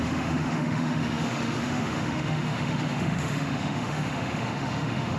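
Steady engine rumble under a constant wash of outdoor noise, from emergency vehicles (an ambulance and fire engines) at the scene of a burning fuel tank.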